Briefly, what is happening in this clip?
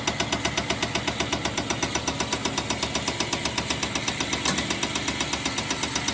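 Caterpillar HEUI injector firing on a test bench: a rapid, even clicking that keeps going without a break, over the steady hum of the bench's motor and pump.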